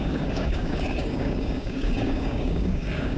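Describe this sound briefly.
Mountain bike riding fast down a dirt trail, heard from a helmet chin-mounted action camera: a continuous rush of wind, tyre noise and bike rattle.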